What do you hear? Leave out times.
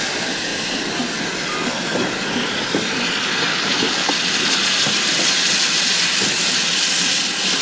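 Steam locomotive hauling a train past.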